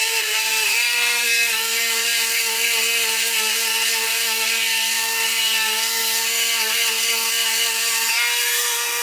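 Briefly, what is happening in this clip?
Small handheld rotary tool running with a steady high whine.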